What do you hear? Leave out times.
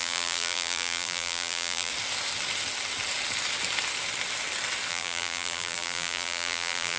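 Okra and sliced onions sizzling as they fry in a nonstick wok, a steady hiss.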